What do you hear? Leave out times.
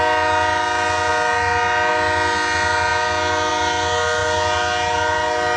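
Union Pacific diesel locomotive's multi-chime air horn sounding four long blasts as the train approaches.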